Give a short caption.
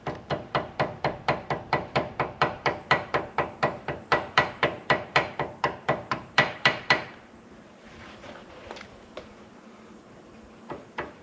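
Ball-peen hammer tapping gasket paper against the edge of a tractor thermostat housing held in a bench vise, punching out the bolt holes of a hand-made gasket.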